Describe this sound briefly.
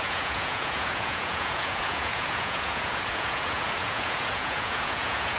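Soft, steady rain falling on a pond's surface and on the grass and bushes around it.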